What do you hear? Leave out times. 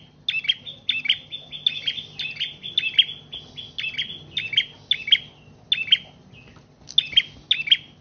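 Caged prenjak trotol singing continuously.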